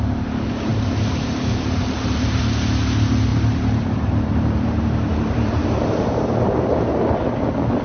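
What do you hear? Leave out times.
Skiff's outboard motor running at a steady speed, with water rushing past the hull and wind on the microphone.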